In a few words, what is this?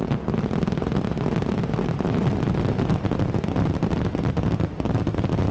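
firecrackers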